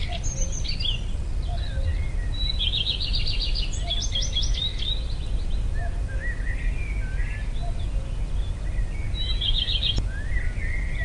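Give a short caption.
Songbirds singing.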